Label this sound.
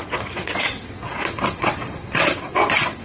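cardboard box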